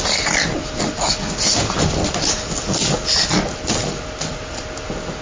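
Two pugs, a fawn adult and a black puppy, wrestling in a wicker basket: a string of short, irregular scuffling noises from the dogs and their bedding, dying down in the last second or so.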